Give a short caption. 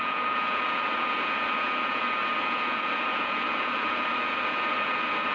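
Homemade turbojet built from a turbocharger running steadily: a loud rush of air and combustion with a steady high-pitched turbine whine.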